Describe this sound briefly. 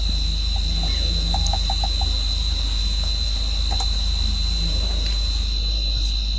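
A steady, unbroken high-pitched insect trill, with a low steady hum beneath it and a few faint clicks.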